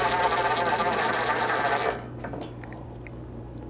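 Cordless RIDGID impact driver with a 4mm hex bit running under load as it snugs an M6 button-head bolt into the tailgate, then stopping about two seconds in. A few faint clicks follow as the bit is moved to the next bolt.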